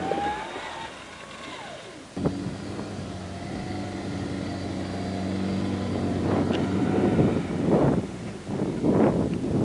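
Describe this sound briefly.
Off-road 4x4's engine running at low revs as it crawls through a gully.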